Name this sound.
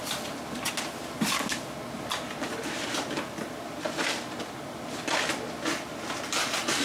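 handling noise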